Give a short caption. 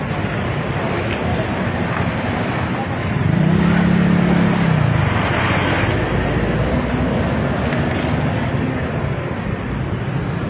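Steady road traffic noise from cars passing on a busy street.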